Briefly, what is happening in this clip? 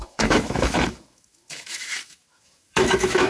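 Handling noise from a portable gas stove and its plastic carry case: the case opened and the metal stove lifted out and set down, heard as several separate bursts of knocking and rattling.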